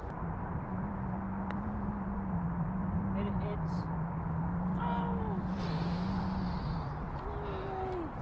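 Steady low engine drone, wavering slightly in pitch, over a low wind rumble on the microphone.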